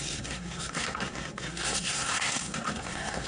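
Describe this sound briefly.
Retail packaging of a small eyeshadow palette being crinkled and torn open by hand: irregular crackling and rustling.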